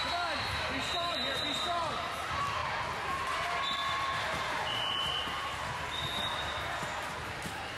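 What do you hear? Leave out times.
Indoor volleyball gym ambience: balls being struck and hitting the hardwood floor, short high-pitched squeaks scattered throughout, and echoing voices of players and spectators.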